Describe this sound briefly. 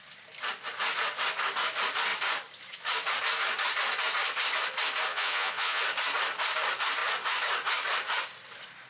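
Hand saw cutting through a water pipe in quick back-and-forth strokes.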